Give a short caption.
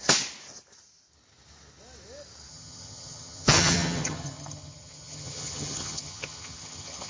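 A 4-inch firework mortar shell going off.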